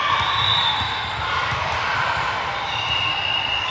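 Volleyball gym sound: repeated thuds of balls bouncing on the hardwood court floor, with short high squeals and voices in the background.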